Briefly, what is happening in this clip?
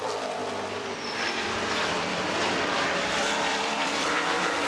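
Classic saloon race cars' engines running hard on track, several engine notes rising and falling in pitch as they accelerate and lift.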